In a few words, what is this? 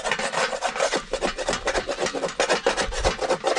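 scraping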